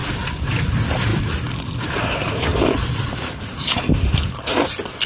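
Meal handling sounds: a metal spoon against a metal bowl of rice, giving a few sharp clicks and one dull knock in the second half, over a faint low background noise.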